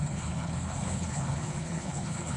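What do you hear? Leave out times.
Mustang MTL325 compact track loader's diesel engine running under load while pushing dirt, its pitch dipping and rising again several times as the load changes.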